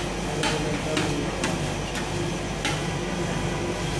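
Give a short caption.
Metal spatula scrapers clinking and scraping on a stainless-steel ice-cream freezer plate as a thin layer of rolled-ice-cream base is spread and smoothed. There are about eight sharp, irregular clinks over a steady low hum.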